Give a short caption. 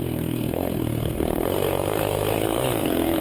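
Mini motocross bike engine revving hard on a dirt track. Its note climbs, drops back as it shifts gear or eases off, and climbs again, over and over.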